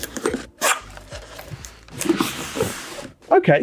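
A utility knife slicing through the tape along the edge of a large cardboard monitor box, with the cardboard scraping and rustling and a sharp knock about a second in.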